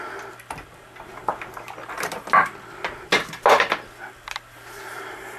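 Hanging cables with metal lugs being handled and knocking together: a few sharp clicks and rattles, the loudest about two and a half and three and a half seconds in, over a faint low hum.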